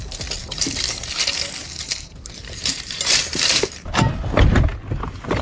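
A pile of fishing lures being handled on a boat deck: hard plastic baits, hooks and spinnerbait blades clinking and rustling against each other in irregular clicks, with a couple of heavier knocks a little after three and a half seconds in.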